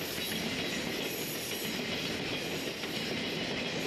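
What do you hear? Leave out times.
Container freight train wagons rolling past close by: a steady rumble of steel wheels on the rails, with repeated clickety-clack as the wheelsets cross the rail joints.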